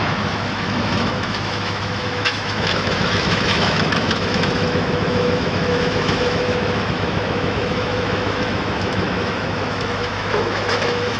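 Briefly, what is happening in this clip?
Caterpillar 374F excavator's diesel engine running steadily during demolition, with repeated crunching and cracking of rubble as the building is broken up. The crunching comes in several bursts.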